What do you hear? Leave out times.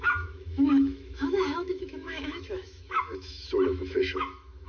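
Small dog yipping and whining in a quick run of short, pitch-bending calls, over a steady low hum.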